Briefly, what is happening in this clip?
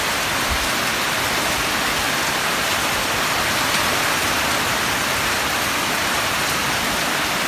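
Torrential typhoon rain pouring down, a dense, even hiss that holds steady throughout.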